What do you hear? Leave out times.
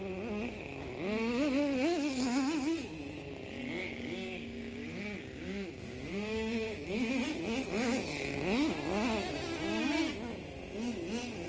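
Nitro-powered RC truck's small glow engine revving up and down as it drives, a high buzzing pitch that rises and falls with bursts of throttle several times.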